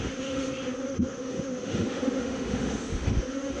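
Honeybees buzzing over the open frames of a hive, a steady hum, with a single sharp knock about a second in.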